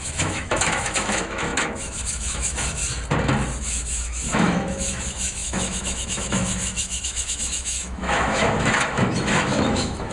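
Steel wire brush scrubbing a cast iron barbecue burner wet with molasses-and-water solution: repeated back-and-forth rasping strokes, scouring off rust that the molasses soak has loosened.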